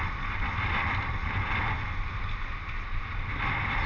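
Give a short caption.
Steady rushing of wind and road noise on a road bicycle ridden in a bunch, picked up by a camera riding with the bike, with a few short sharp clicks.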